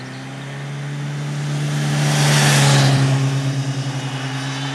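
Motorcycle riding past at a steady speed, its engine holding one even note that grows louder as it approaches, peaks about two and a half seconds in, then fades as it rides away.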